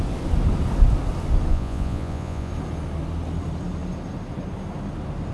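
Low, steady rumble of vehicle and traffic noise with a faint hum, and a couple of louder knocks between about a half and one and a half seconds in.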